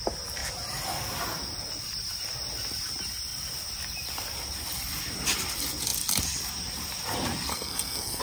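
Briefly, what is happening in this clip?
Steady high-pitched drone of insects calling outdoors.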